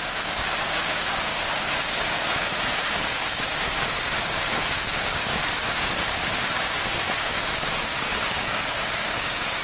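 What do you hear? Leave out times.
Motorised corn sheller running steadily under load, its small stationary engine droning under a constant rushing clatter of cobs and kernels through the threshing drum.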